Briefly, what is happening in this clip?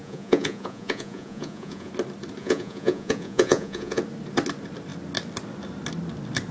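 Irregular small clicks and taps of a small cross-headed screwdriver and tiny screws working against a keypad's housing as the screws are refitted.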